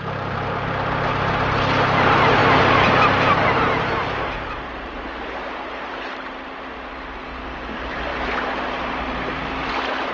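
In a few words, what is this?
ocean waves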